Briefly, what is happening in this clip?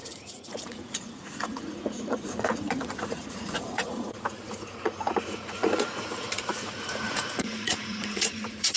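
Cordless drill-driver running in about five short bursts, as screws are driven into the wooden table frame. Some handling clicks come first.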